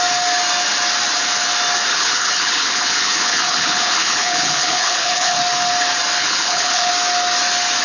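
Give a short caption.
Handheld Wagner 150 electric paint sprayer running continuously as it sprays screen paint: a steady rush of air with a constant whine.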